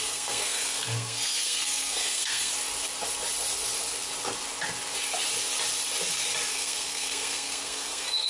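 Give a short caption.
Corned beef sizzling as it fries in a stainless steel pot, while a spatula stirs it, scraping and knocking against the pot.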